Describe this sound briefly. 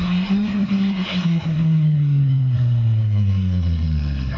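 Hybrid-turbo Ford Fiesta ST four-cylinder held at high revs during a front-wheel burnout, the revs wavering up and down while the tyres spin.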